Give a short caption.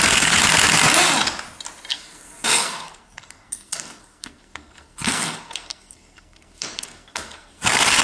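Pneumatic impact wrench hammering in bursts on rusted-on bolts at the flywheel end of the engine.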